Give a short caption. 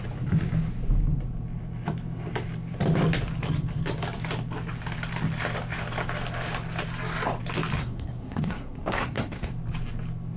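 Trading-card pack wrappers crinkling and tearing as packs are opened by hand, among scattered clicks of cards and wrappers being handled.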